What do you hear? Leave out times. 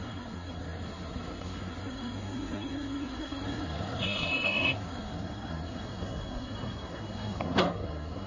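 Caterpillar 320D hydraulic excavator's diesel engine running under load as it digs sand and loads a dump truck, a steady low rumble.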